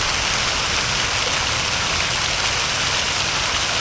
Rennes, Fontaine de la gare (gauche)
Fontaine de gauche au sol, jet vertical de la gare de Rennes (35 - France)
Rennes, France, 8 May 2011